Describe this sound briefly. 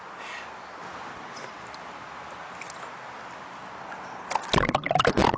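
Steady hiss of outdoor ambience.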